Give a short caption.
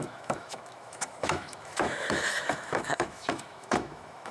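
Shoes and hands knocking and thudding on a plastic playground climbing wall and frame as someone climbs it: a long string of sharp, separate knocks with a few short scuffing rushes in between.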